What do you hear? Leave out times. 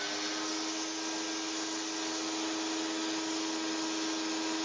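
Hoover Turbo Power 1000 upright vacuum cleaner's motor running with a steady whine. Its pitch steps down and back up several times as its AutoSense control switches between power settings.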